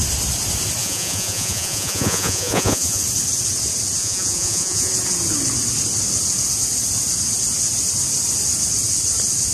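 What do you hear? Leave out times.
A steady high-pitched insect chorus, with a few short breathy puffs and clicks from children blowing up long balloons.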